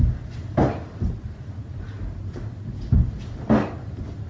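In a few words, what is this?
kick pad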